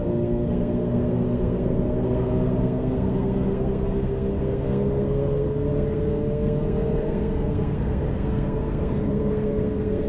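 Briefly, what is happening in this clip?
Sport motorcycle's engine heard from the rider's seat over wind rush at highway speed.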